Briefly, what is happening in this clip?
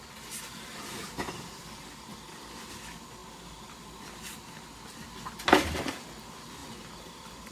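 A long bamboo pole knocking against brick walls and tree branches as it is handled and set in place.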